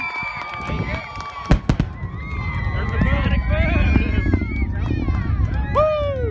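Sonic boom from the returning SpaceX Falcon 9 first stage: three sharp bangs in quick succession about one and a half seconds in, the loudest sound here, followed by a low rumble that builds and holds. Spectators shout and whoop over it.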